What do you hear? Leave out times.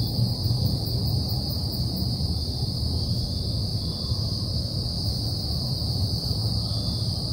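Steady industrial production noise: a constant low drone with a steady high-pitched hiss over it, unchanging throughout, and a few faint short chirps now and then.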